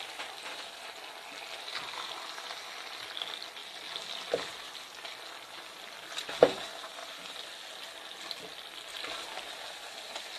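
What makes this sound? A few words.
stirring pot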